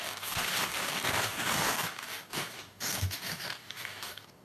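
Crumpled newspaper packing rustling and crinkling as it is pulled out of a cardboard box, loudest in the first two seconds, then thinning to fainter rustles.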